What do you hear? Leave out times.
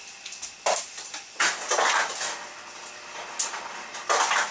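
A felt-tip marker rubbing back and forth on a white easel board in quick coloring strokes. It comes in several scratchy bursts with short pauses between them, with a couple of sharp taps of the tip.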